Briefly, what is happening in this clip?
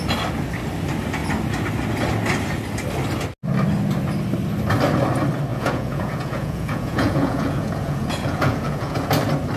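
Hitachi crawler excavator's diesel engine running steadily, with sharp knocks and clanks now and then from the machine at work.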